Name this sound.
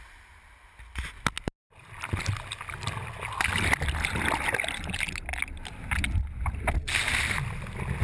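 surf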